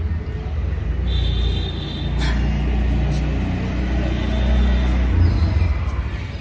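Low, steady rumble of nearby road traffic, with a brief high tone about a second in and a few faint clicks.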